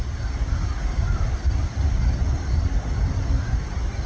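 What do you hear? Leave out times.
Wind buffeting the microphone.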